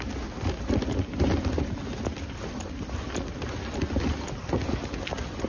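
Footsteps of a person walking on a park path, with a low wind rumble on the microphone; the heaviest thumps come about a second in and again around four to five seconds in.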